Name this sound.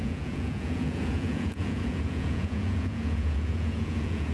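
vehicle engine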